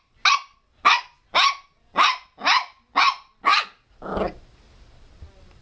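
Miniature pinscher puppy barking: a regular run of eight sharp, high-pitched barks, about two a second. The barks stop about four seconds in, followed by one lower, rougher sound.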